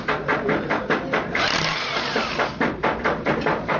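Rapid, irregular metallic clicks and knocks of a spanner working the bolts on a ZF truck gearbox's cast casing, about four or five a second.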